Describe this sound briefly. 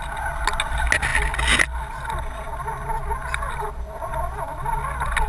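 Electric motor and gears of an Axial SCX10 RC crawler whining steadily as it drives, heard from a camera mounted on the truck.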